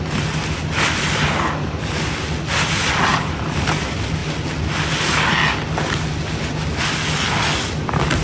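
Bleach-soaked sponge being squeezed, four wet squishing swells about two seconds apart, then a sharp click near the end.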